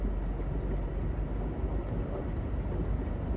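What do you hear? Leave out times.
A vehicle running with a steady low rumble as it drives through floodwater.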